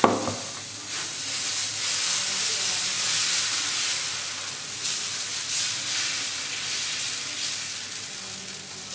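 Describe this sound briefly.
Dosa batter sizzling on a hot pan as it is ladled on and spread.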